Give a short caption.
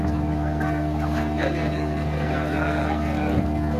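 Docked passenger ship's machinery running with a steady hum made of several fixed tones. Over it, a crowd of disembarking passengers chatters.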